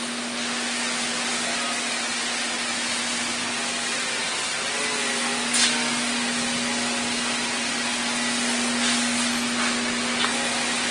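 Steady hum of running machinery: one constant low tone over an even hiss, with a few faint clicks.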